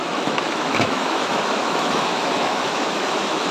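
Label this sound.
river water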